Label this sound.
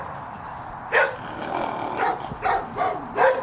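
dog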